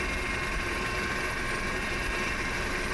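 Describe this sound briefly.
Helicopter running in flight, heard from the open side door of its cabin.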